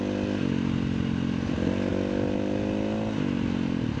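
KTM 350 EXC-F single-cylinder four-stroke enduro engine running steadily as the bike cruises along a dirt track. Its pitch shifts slightly about half a second in and again near the end.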